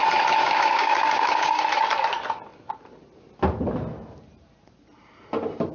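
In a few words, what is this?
power tool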